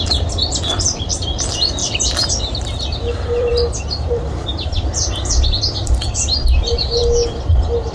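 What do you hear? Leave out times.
Small birds chirping and twittering almost without pause, over a steady low rumble.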